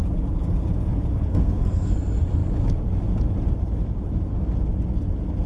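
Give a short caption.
Steady low rumble of a car driving, engine and road noise heard from inside the vehicle.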